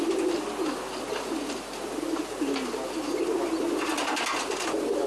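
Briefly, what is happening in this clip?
Domestic pigeons cooing, several at once in an unbroken low chorus.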